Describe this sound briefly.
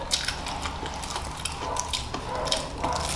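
Close-up eating sounds of someone chewing and gnawing on crunchy boiled chicken feet in Thai-style sauce: a run of irregular short clicks and crackles.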